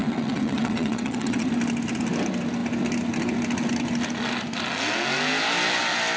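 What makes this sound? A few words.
dragster engine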